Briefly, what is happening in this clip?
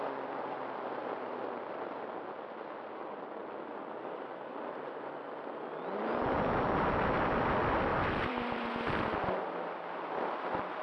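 Radio-controlled model airplane's motor and propeller heard from a camera mounted on the plane, with heavy wind buffeting and crackle on the microphone.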